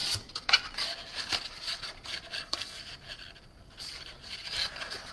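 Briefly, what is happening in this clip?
Plain cardstock being folded, pressed and handled, rustling faintly, with scattered light clicks and taps.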